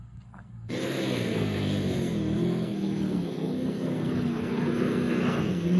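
Chevrolet Express van's engine revving hard as it is driven through mud. It is faint at first and close and loud from about half a second in, its pitch sagging and then climbing again near the end.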